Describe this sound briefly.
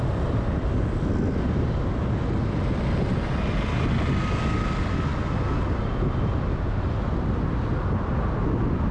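Steady road noise of a car driving on a city road.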